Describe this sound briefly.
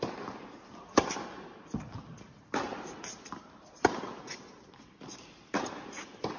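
Tennis rally on an indoor hard court.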